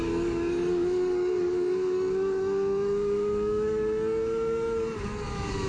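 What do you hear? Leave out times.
Dirt-track mini late model race car's engine heard from inside the cockpit, running hard. Its pitch climbs steadily down each straight.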